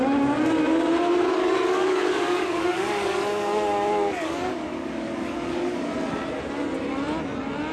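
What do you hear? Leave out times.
A field of motorcycle-engined dwarf race cars running laps on a dirt oval, many engines at high revs together, their pitch rising and falling through the turns.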